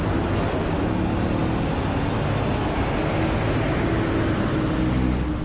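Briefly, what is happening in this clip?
Italika DT 125 motorcycle's single-cylinder engine running under way in city traffic, mixed with wind rush and the noise of vehicles around it. The engine note holds steady.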